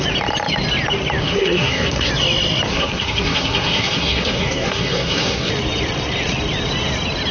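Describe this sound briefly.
Birds calling outdoors: many quick, high chirps all through.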